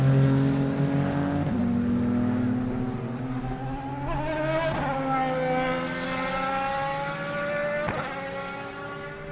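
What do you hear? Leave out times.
Several endurance race cars pass one after another, their engines revving.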